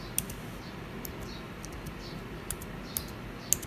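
Computer keyboard keys clicking: about eight separate, sharp key presses spread unevenly over the few seconds as a short G-code command is typed. The last press is the loudest.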